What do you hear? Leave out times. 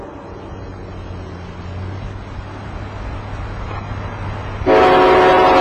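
Locomotive air horns blowing multi-tone chords: two short toots.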